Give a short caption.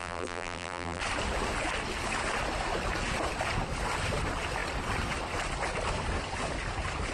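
Water rushing and splashing along the hull of a sailing yacht under way, with many small irregular splashes.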